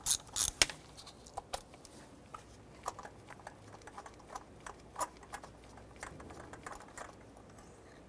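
Hand ratchet clicking in quick, even strokes, about three a second, as it loosens a spark plug on a spark plug socket and extension; it stops about half a second in. Scattered light metal clicks and taps follow as the extension is turned by hand to back the plug out.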